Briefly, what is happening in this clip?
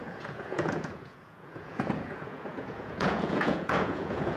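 Skateboard wheels rolling on a wooden ramp, a steady rumble broken by many irregular sharp clacks of skateboards knocking on the wood.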